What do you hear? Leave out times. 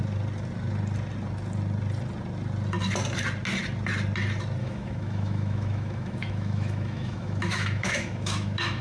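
A spoon scraping and tapping against a steel plate as masala is spread over fried sardines.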